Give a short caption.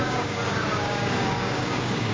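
Dredging crane's engine and hydraulics running steadily, heard from inside the operator's cab while it works a clay clamshell grab.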